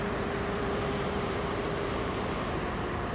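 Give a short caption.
Road traffic with a steady low rumble.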